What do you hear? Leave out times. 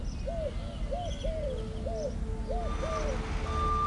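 Steady low vehicle engine rumble with a bird calling in short rising-and-falling notes.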